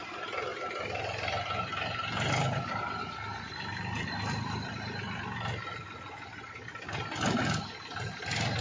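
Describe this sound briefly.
Powertrac 434 DS tractor's diesel engine running steadily at low speed as it pulls a trolley through soft, rutted sand, with rattles and a few sharp knocks now and then.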